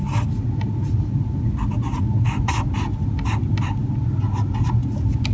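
Marker pen writing on paper: a quick, irregular run of short scratching strokes, over a steady low hum.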